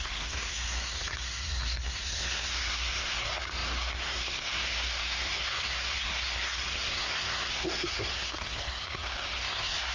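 Food frying in hot oil in a wok over a wood fire: a steady sizzle that grows louder about two and a half seconds in.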